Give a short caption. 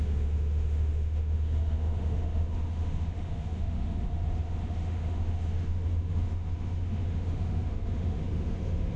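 Volvo B7RLE bus's ZF automatic gearbox and diesel engine heard from inside the saloon while driving: the gearbox whine, which is loud, climbs slowly in pitch as the bus gathers speed.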